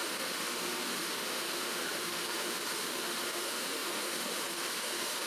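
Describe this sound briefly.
Tractor-driven maize thresher running: the tractor engine and the threshing machine make a steady, unbroken mechanical drone as cobs are fed in.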